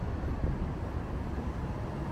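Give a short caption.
City street traffic.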